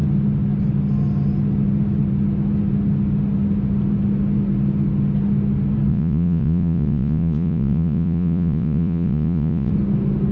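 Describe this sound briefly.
Airbus A319 jet engines heard inside the cabin over the wing, first running at low power with a steady hum.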